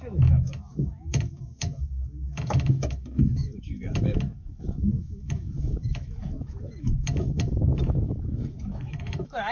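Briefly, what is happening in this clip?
Indistinct voices over an uneven low rumble, with scattered short clicks.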